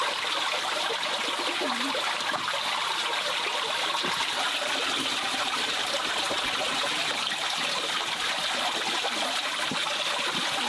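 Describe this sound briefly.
Steady rush of running water, as of a stream or trickle, going on without a break.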